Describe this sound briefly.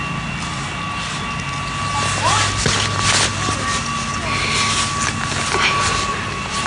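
A football slapping into a gloved hand as it is caught one-handed.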